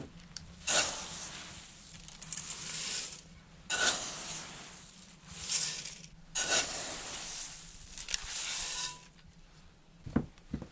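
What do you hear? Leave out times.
Metal scoop digging into a wooden bin of grain and pouring it into a metal bowl: four or so rushes of hissing, rattling grain with short gaps between them.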